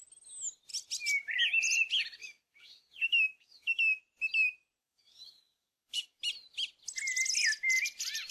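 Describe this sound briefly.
Birds chirping in bursts of quick, high chirps and trills.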